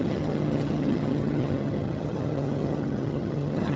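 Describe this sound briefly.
A Florida East Coast Railway intermodal freight train, with trailers on flatcars, rolling steadily past at close range: a continuous heavy rumble with the clatter of wheels over the rails.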